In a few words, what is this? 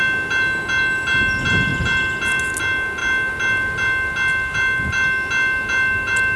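crossing bell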